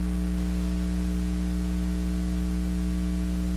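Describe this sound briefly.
Low, steady electrical mains hum over faint hiss, unchanging throughout.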